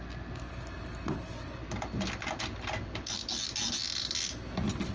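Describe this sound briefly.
Clicks of buttons being pressed on an air fryer's control panel that gets no response.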